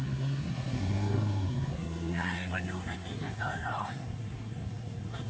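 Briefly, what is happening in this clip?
Tuk-tuk engine running under way, its pitch climbing and dropping several times as it speeds up and slows in traffic.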